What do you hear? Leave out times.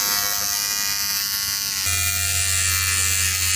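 Small cordless electric pet clipper running with a steady buzz while trimming the overgrown fur tufts between a cat's paw pads.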